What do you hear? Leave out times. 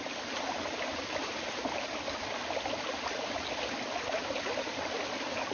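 Mountain stream flowing over rocks: a steady rush and trickle of water.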